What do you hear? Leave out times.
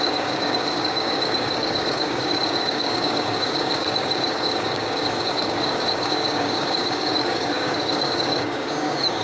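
Mendel Max 2.0 3D printer's stepper motors whining as it prints.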